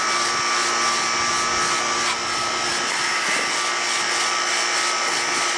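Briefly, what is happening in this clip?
Handheld electric air-cleaning tool running steadily, a motor whine over a strong rush of air, used to clear dust from a mini split's dirty mesh air filter.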